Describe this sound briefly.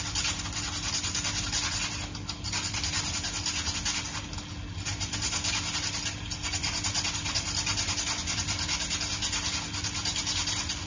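A peeled potato being shredded on a julienne slicer: fast rasping strokes of the potato across the blades.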